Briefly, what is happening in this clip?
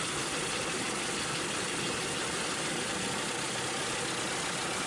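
The Ford Tri-Motor's three Pratt & Whitney radial engines running at low power on the ground, a loud, steady engine noise heard from inside the cockpit.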